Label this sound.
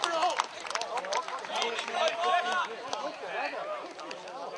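people shouting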